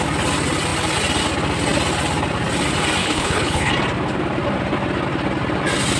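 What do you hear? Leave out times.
Homemade engine-driven table circular saw ripping a mahogany plank lengthwise: a steady engine drone under the high hiss of the blade in the wood. The cutting hiss drops out briefly several times as the plank is fed through.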